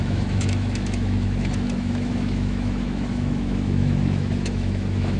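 Boat engine running steadily with a constant low hum, water washing against the hull, and a few light clicks about half a second in.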